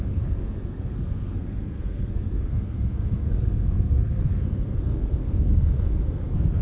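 Strong wind buffeting the chest-mounted action camera's microphone: a low, uneven rumble that swells in gusts, loudest near the end.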